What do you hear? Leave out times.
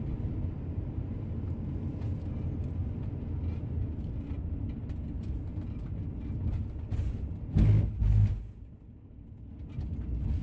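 Camper van driving on the road, heard from inside the cab: a steady low rumble of engine and tyres.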